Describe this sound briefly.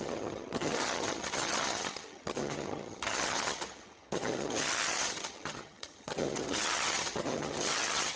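Consumer firework barrage cake firing.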